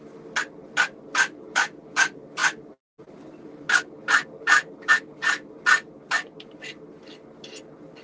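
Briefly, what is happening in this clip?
An old farrier's rasp filing red-hot steel clamped in a vise, hot rasping to clean up the piece.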